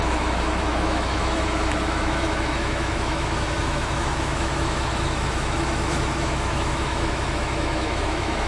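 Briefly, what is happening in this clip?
Steady low rumble of a vehicle engine running nearby, under a constant wash of background noise.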